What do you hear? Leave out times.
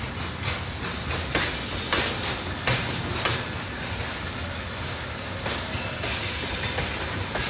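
Freight train of covered hopper wagons rolling past close by, the wheels squealing in high thin tones that come and go, over a steady rumble with repeated clacks from the rail joints.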